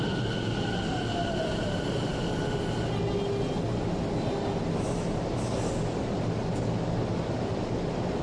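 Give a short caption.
Tobu 50070-series electric train pulling into an underground station and braking to a stop: a loud rumble of wheels on rail.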